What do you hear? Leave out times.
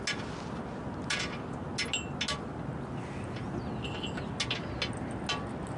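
A handful of sharp metallic clinks from the dogs' leash chain and collar hardware as they move around, some leaving a short ring. A steady low background noise runs under them.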